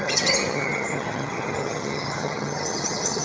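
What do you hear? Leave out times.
Recorded nature sounds played back for a speaker sound test.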